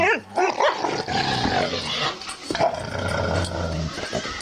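An Irish Setter and a Chocolate Labrador play-fighting, growling and snarling at each other, with a few short rising yelps in the first second.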